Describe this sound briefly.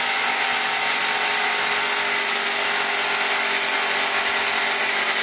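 Electric rotary car polisher running at full speed with an 8-inch airway buffing pad worked against an aluminum truck rim.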